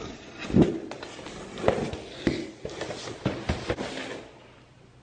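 Cardboard shipping box being handled and opened: irregular knocks and thuds with scraping and rustling, dying down near the end.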